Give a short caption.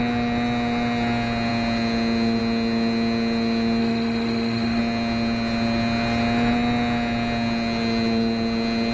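Electric motor and propeller of a HobbyZone Champ micro RC plane buzzing steadily in flight, picked up close by a keychain camera mounted on the plane.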